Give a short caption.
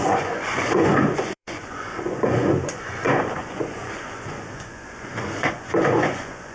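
Sewer inspection camera push cable being fed and pulled through a cast-iron sewer line from a basement clean-out, giving irregular scraping and knocking.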